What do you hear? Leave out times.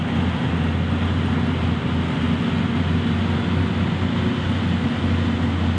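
Krone Big X 850 forage harvester and tractors working in a maize field: a steady, loud, deep engine drone with the rush of the chopping header.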